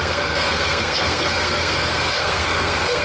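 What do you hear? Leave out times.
Large log band sawmill running loud and steady.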